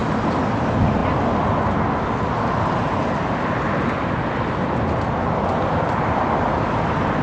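Airbus A320-214 on final approach, its CFM56-5B jet engines giving a steady, even rumble.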